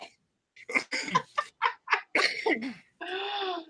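People laughing in a run of short bursts after a brief pause, ending in a longer held vocal sound near the end.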